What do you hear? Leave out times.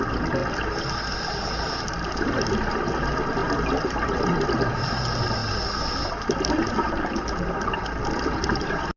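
Scuba diver breathing through a regulator, heard underwater.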